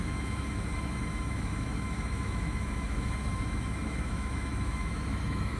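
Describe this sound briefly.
40 W blue diode laser engraver running while it engraves stainless steel: a steady whir from the laser head's cooling fan, with a high, even whine from its drive motors.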